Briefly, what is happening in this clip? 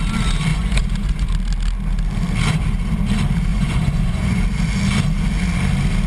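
Demolition derby car's engine running loud with a heavy low rumble, heard from inside its stripped-out cabin, with a few sharp bangs along the way.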